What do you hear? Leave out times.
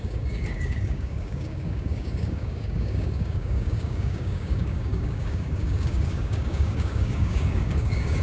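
Freight cars of a long CSX train rolling past on the track.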